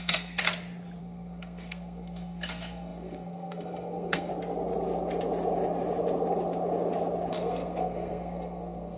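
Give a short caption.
Metal tool clicks and clinks as 4 mm Allen keys are fitted and turned on the bolts of a scooter's rear shock mount.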